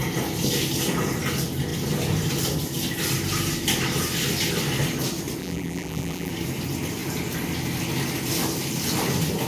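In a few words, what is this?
water tap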